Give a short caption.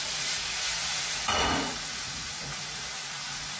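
Mushrooms and vegetables sizzling in a frying pan as it is tossed.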